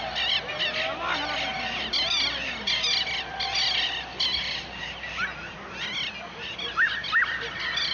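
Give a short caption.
Harsh honking bird calls, repeated in quick runs.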